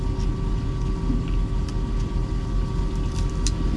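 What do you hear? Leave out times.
A steady low mechanical hum carrying a few steady tones, with scattered light clicks and scrapes from a knife filleting fish on a plastic cooler lid.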